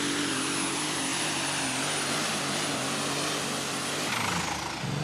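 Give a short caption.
Light Super Stock pulling tractor's turbocharged diesel engine at full power dragging the sled.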